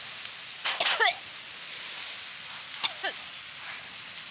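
Short wordless vocal sounds from a woman, shivering in the cold: one about a second in, right after a sharp click, and two brief falling ones about three seconds in. A steady hiss of wind runs under them.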